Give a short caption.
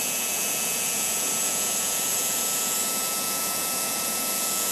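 Homemade Kamps-design gas turbine running on kerosene.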